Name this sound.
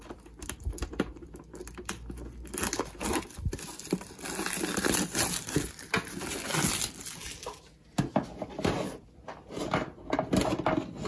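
plastic wrap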